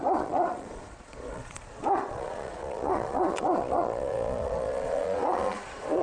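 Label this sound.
dog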